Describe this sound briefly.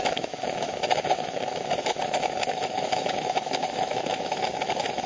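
Early-1970s Letizia Espresso aluminium moka pot on a gas burner brewing: a steady gurgling, hissing rush as the coffee is forced up. It grows louder and slowly rises in pitch, with worn gaskets and no cap on the porcelain top letting it leak and spit.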